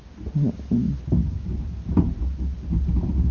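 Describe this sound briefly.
Low rumbling handling noise on the microphone, with a few light knocks and clicks as a small flathead screwdriver works in a filing cabinet lock.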